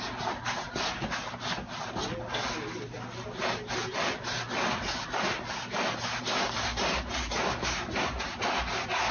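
Smooth-bladed kitchen knife sawing back and forth through a roll of paper towels, a rasping stroke with each pass of the blade, steadier and louder from about three and a half seconds in at roughly two strokes a second.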